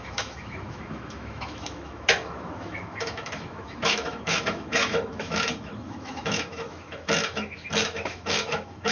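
Hand tools working on a small water-pump petrol engine: metal clicks and clinks of a wrench on the bolts, sparse at first, then about two a second from about three and a half seconds in, each with a short metallic ring.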